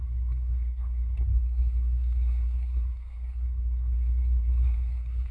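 Low rumble of wind buffeting the microphone, wavering in gusts, with a brief lull about three seconds in.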